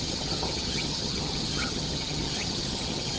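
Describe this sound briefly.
Steady high-pitched chorus of summer insects, with no other clear sound.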